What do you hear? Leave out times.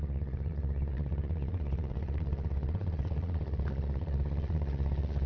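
A steady low rumble under a faint even hiss, with a few faint ticks and no clear engine note.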